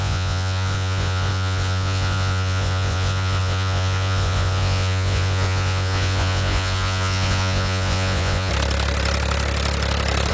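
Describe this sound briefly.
Powertrac Euro 50 tractor's diesel engine running steadily under load while driving a power harrow through stony soil.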